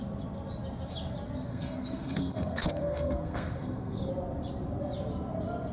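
Small birds chirping repeatedly in the background, with a low steady hum underneath. A single sharp click sounds a little under two and a half seconds in.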